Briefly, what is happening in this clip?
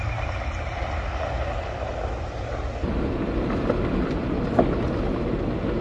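Off-road vehicle driving on a rough dirt road, with engine and tyre noise.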